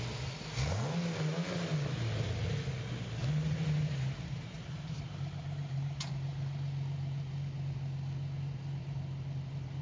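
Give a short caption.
Off-road buggy engine running at a steady idle.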